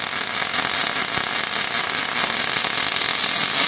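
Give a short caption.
Robotic MIG/MAG welding arc on steel: after a faint hiss.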